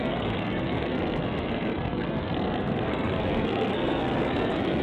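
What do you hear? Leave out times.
Wind rushing over the microphone of a camera mounted on a Grunau Baby glider in flight.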